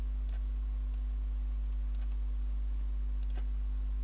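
Computer mouse clicking about six times at irregular intervals, two of them close together in the second half, over a steady low electrical hum.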